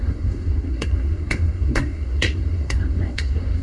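Six light, sharp clicks of long fingernails, about two a second, over a steady low hum.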